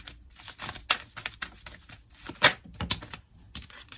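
A deck of cards being shuffled by hand: an irregular run of quick flicks and snaps of card edges, the loudest snap a little after two and a half seconds.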